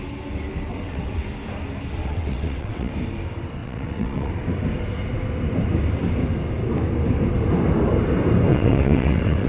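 Subway train running on the tracks at the station: a steady rumble of wheels on rail that grows louder over the second half.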